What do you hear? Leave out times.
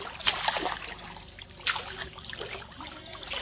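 Pond water splashing and trickling as a large fish thrashes in a cast net held at the surface.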